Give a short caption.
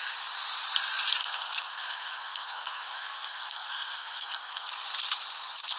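Great tit bathing in a shallow plastic tub of water.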